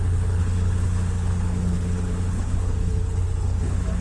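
Ship's engine running: a loud, steady low drone, heard inside the ship's passageway.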